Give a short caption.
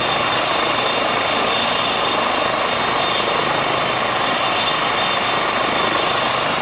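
Eurocopter EC135 trauma helicopter running with its rotor turning: a loud, steady high turbine whine over the rush of the rotor.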